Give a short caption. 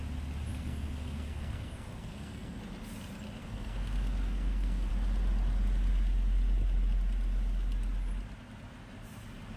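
Truck on the move, heard from its cab.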